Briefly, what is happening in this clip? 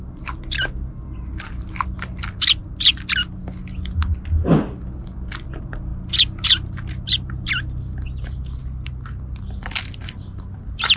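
Eurasian tree sparrows pecking and cracking seeds in a wooden feeder tray: an irregular scatter of sharp clicks and crunches.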